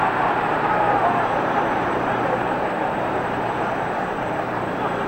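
Football stadium crowd noise: many voices blending into a steady din with no single voice standing out.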